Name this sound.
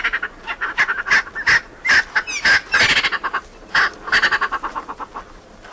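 animal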